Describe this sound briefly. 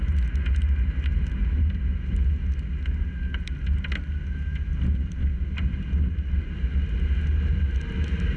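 Car driving in the rain as heard from a camera mounted on the bonnet: a heavy, steady low rumble of wind buffeting and road noise, with scattered ticks of raindrops hitting the camera.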